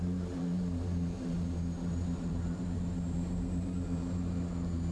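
Propeller plane's engines running steadily, heard from inside the cockpit on approach: a loud hum of several low tones with a faint high whine above it.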